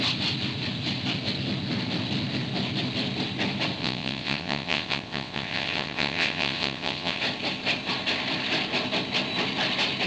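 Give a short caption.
Steam train passing at speed: steam locomotive exhaust beating in a steady rhythm with hissing steam and the running noise of the train.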